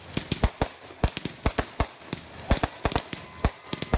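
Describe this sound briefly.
Brothers High Falutin 500-gram firework cakes firing in a finale.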